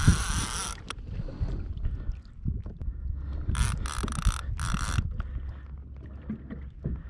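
Fishing reel's drag buzzing in two short runs as a hooked small yellowfin tuna pulls line, the first about a fraction of half a second in and the second, in choppy pieces, about three and a half seconds in. A low steady rumble of wind and water runs under it.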